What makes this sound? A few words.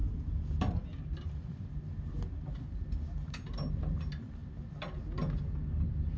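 ship machinery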